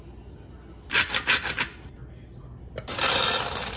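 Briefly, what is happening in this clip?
A run of kitchen handling sounds.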